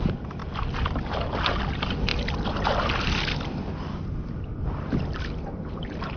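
Wind rumbling on the microphone over water lapping and splashing against a fishing kayak's hull, with the splashing loudest about halfway through.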